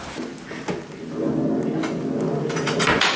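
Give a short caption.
Clinks and clatters of dishes and cutlery being handled at a kitchen cupboard.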